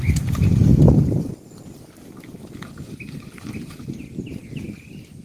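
Low rumbling and rustling of wind and tamarind branches for almost two seconds, then a quieter stretch with a few faint high chirps and small clicks.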